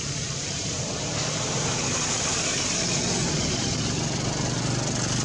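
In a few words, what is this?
rumble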